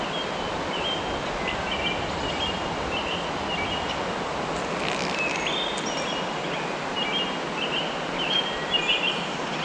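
Birds chirping in short, high calls again and again over a steady outdoor background hiss.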